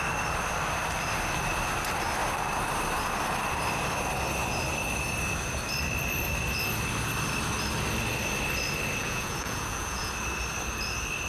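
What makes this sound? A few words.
crickets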